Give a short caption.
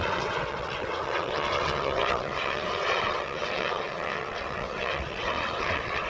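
Behotec 220 model jet turbine in a Tomahawk Futura RC jet flying past.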